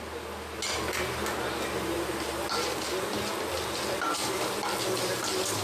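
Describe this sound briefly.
Mustard seeds, chana dal and urad dal sizzling in hot oil in a stainless steel pan, stirred with a wooden spatula.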